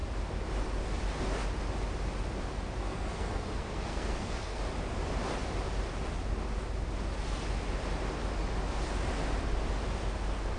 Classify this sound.
Sound effects > Other